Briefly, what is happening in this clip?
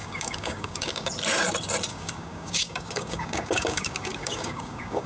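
Hammer blows on a screwdriver with its tip cut off, used as a punch to drive the cut copper windings out of an electric motor.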